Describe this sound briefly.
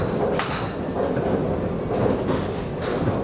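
Golf clubs striking balls at a busy driving range.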